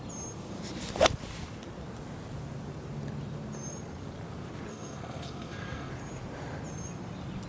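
Nine iron striking a golf ball: one sharp click about a second in. Short, faint, high bird chirps recur over quiet outdoor background.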